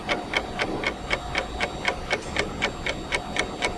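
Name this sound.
clock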